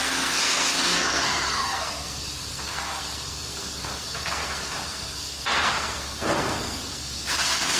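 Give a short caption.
Pressure washer spraying in three long bursts: the hiss of the high-pressure jet over a steady hum from the pump, stopping between bursts.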